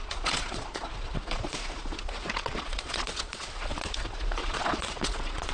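Footsteps crunching through dry forest undergrowth, with many quick, irregular twig snaps and brush rustling as walkers push through the branches.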